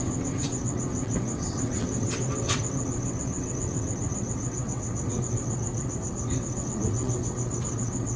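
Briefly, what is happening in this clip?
A cricket singing a continuous, high-pitched trill of rapid, even pulses.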